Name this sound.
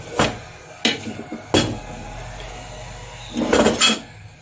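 spoon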